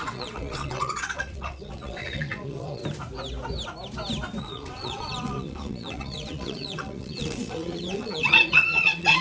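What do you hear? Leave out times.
Domestic chickens clucking and calling repeatedly in short notes.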